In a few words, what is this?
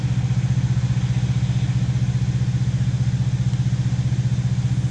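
engine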